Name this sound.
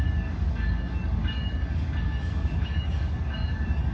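train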